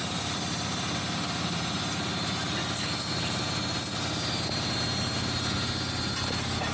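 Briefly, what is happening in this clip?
Bendix BIW 103W front-loading washing machine spinning its drum on a spin cycle: a steady motor-and-drum hum that builds a little.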